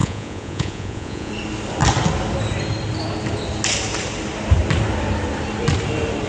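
A volleyball being struck during a rally on a wooden indoor court. One sharp smack about one and a half seconds in is the loudest, followed by several softer hits and thuds over the next few seconds.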